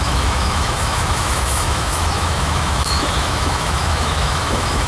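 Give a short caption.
Outdoor garden ambience.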